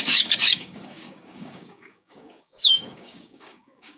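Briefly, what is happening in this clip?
Asian glossy starling (cucak keling) singing in two bouts of rapid harsh chattering and clicking notes, mixed with short high whistles.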